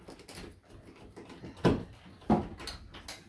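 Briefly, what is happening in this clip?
Handling noise: irregular clicks, taps and rustles as a hanging light fixture's cord, chain and wires are worked loose at a ceiling electrical box.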